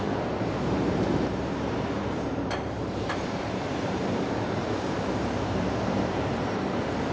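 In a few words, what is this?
industrial machinery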